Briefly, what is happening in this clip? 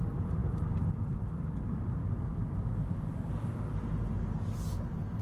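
Car moving off and driving, heard from inside the cabin.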